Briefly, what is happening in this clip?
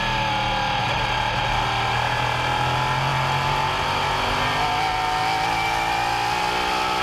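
Open Modified race car's V8 engine at racing speed around the oval.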